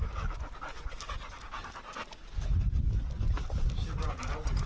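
A pit bull and a Siberian husky panting rapidly right at the microphone, with low rumbling handling noise that grows louder in the second half as a hand rubs the dog's fur.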